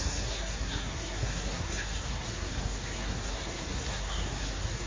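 Steady outdoor background noise with a low rumble, and a few faint, short, high chirps scattered through it.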